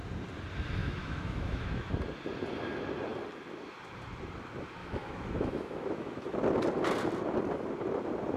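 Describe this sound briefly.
Vehicles passing by one after another, the sound swelling and fading several times.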